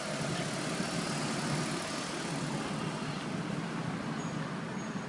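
Steady hum of car engines and street traffic.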